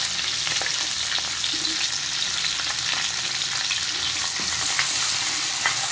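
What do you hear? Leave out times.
Onion and green capsicum pieces frying in hot oil in a pan.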